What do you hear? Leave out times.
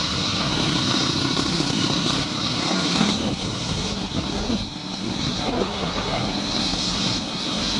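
Honda CRF250X enduro bike's single-cylinder four-stroke engine running at road speed under the rider, its note stepping up and down several times with the throttle.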